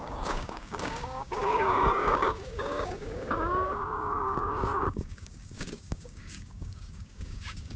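Chickens clucking and calling close by, with one long held call about three and a half seconds in; the calls die down after about five seconds.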